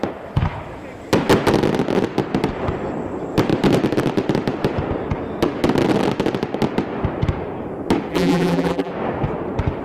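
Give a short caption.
Daytime fireworks display.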